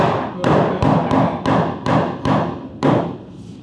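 Hammer striking a wooden top plate to knock it over into plumb: about eight blows, roughly two a second, each with a short ringing tail, stopping about three seconds in.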